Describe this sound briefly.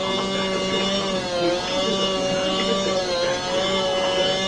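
Small electric motor of a motorized cake base whirring as it turns the cake and swings a toy plane overhead.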